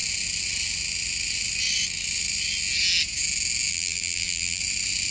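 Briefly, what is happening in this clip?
Chorus of Kuroiwa tsukutsuku cicadas (Meimuna kuroiwae) calling together: a dense, steady high-pitched buzz.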